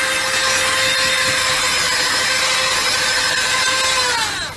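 A small electric motor whines at a steady pitch, then winds down with a falling pitch and stops near the end.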